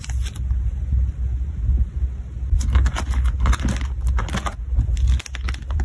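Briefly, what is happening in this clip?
Clear plastic photocard sleeves and binder pockets crinkling and rustling as photocards are handled and slid in and out.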